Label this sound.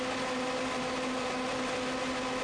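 bus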